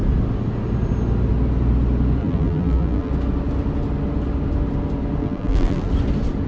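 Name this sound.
bus engine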